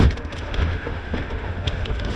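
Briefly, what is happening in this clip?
Mountain bike riding over a rocky trail: wind rumbling on the camera microphone.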